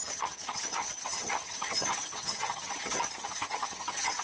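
Mule team's hooves clip-clopping at a steady walk, about three or four uneven hoof strikes a second, heard from inside the covered wagon they are pulling.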